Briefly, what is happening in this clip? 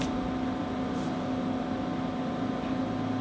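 Steady electrical hum with an even hiss.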